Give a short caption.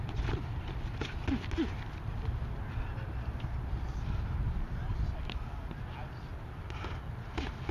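Padded boxing gloves smacking against gloves and headgear in sparring.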